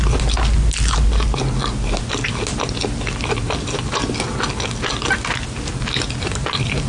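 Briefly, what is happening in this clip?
Close-miked chewing of a soft donut, with many small wet mouth clicks and smacks and a few sharper ones. A faint steady low hum runs underneath.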